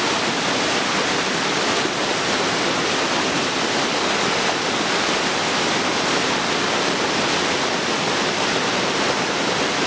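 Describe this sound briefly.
Jungle river rapids rushing over boulders: a steady, unbroken roar of water.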